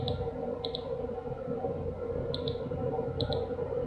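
Computer mouse button clicking four times, each click a quick double snap of press and release, over a steady low background hum.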